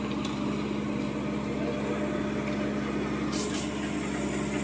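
Ajax self-loading concrete mixer's diesel engine running steadily while the drum turns to discharge concrete down its chute, with a short hiss about three and a half seconds in.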